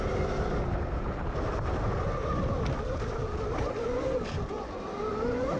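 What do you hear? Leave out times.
Electric dirt bike's 12 kW MG160A motor whining as it is ridden, its pitch drifting up and down with speed, over a continuous low rumbling noise.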